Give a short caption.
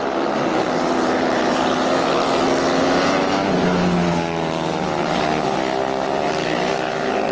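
Speedway motorcycles racing, their single-cylinder methanol engines at high revs, the pitch rising and falling as the bikes accelerate and back off around the track.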